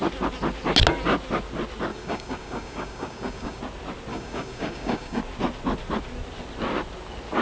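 Metal hive tool scraping wax and burr comb off a wooden hive frame in quick, even strokes, about four a second, with one sharp knock about half a second in.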